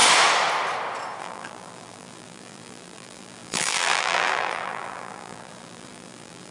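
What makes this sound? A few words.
gunshot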